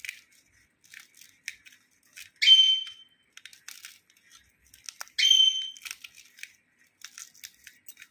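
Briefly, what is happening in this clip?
Fingers mashing fried prawns, green chillies and garlic against a steel plate: scattered wet crackling and squishing.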